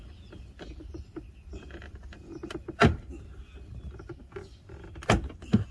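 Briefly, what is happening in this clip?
Interior trim panel of a Saturn Sky being pried loose beside the seat: about half a dozen sharp snaps and clicks of its retaining clips letting go, spread out.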